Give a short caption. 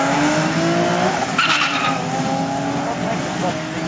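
Nissan 350Z's V6 engine launching hard from the drag strip start line and accelerating.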